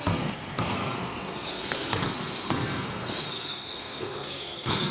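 A basketball being bounced on a court floor: a run of irregularly spaced thuds during play.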